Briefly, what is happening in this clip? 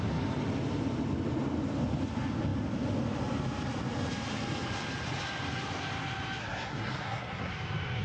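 Airbus A220's Pratt & Whitney geared turbofan engines at high power as the jet rolls along the runway: a loud, steady rush that is fullest as it passes close by, with whining tones that slowly drop in pitch as it moves away.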